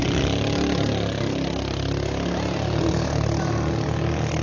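Engines of racing motorised outrigger boats (bancas) running hard as the boats speed away, several engines overlapping in a steady drone.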